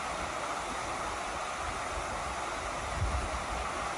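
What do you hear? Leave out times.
Waterfall pouring into a plunge pool: a steady, even rush of falling water, with scattered low thumps of wind on the microphone.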